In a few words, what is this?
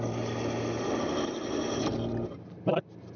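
drill press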